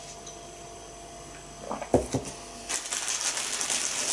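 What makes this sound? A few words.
plastic bag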